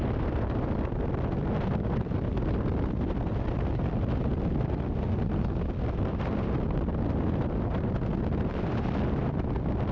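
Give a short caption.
Freefall wind rushing and buffeting over a helmet camera's microphone, loud and steady.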